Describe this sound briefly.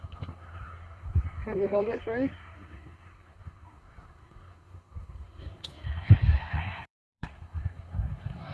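Mostly quiet.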